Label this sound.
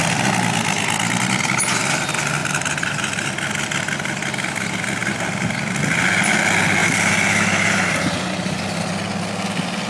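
truck engine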